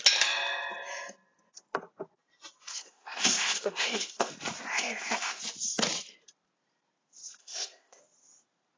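A walking cane striking plastic traffic cones: a sharp crack as the cane hits, then the hollow cone clattering and ringing as it is knocked across concrete pavement, with a second longer stretch of clattering and scraping about three seconds in.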